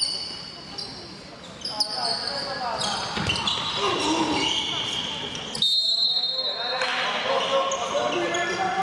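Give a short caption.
Handball game play on an indoor wooden court: the ball bouncing and thudding on the floor, with frequent short high-pitched squeaks of shoes and players' voices calling out.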